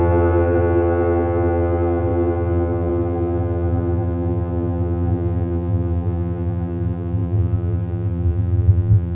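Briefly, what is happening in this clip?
Large hanging gong played with soft felt mallets, ringing with a dense wash of overtones that slowly fades, its lower tones pulsing with a slow waver.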